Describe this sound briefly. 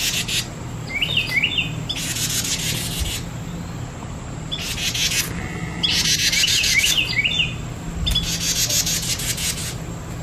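Carolina wren giving a run of about eight harsh, buzzy rasping calls, with a couple of short chirps between them: the scolding chatter of a parent wren at a person near its fledgling.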